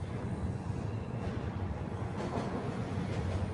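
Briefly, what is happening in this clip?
Subway train running through a tunnel and into a station, heard from on board: a steady low rumble of wheels on rail.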